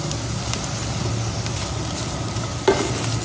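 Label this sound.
knife chopping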